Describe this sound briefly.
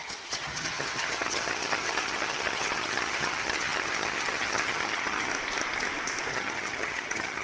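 Audience applauding.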